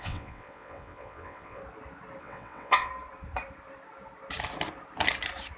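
Scattered light clicks and one crisp metallic tap about two and a half seconds in, with a brief ring, from handling around an aluminium pot of water that holds soaking slate pencils. Two short rustling noises follow near the end.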